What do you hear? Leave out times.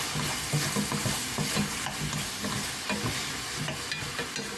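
King oyster mushrooms and vegetables sizzling steadily in a hot pan.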